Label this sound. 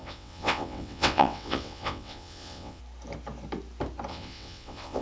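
rod cutter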